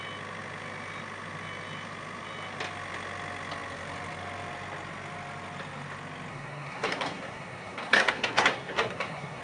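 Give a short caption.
Komatsu PC50MR-2 mini excavator's diesel engine running steadily as the boom and arm are worked and the house swings. A hydraulic whine comes and goes with the movements, and there are a few sharp metal clanks.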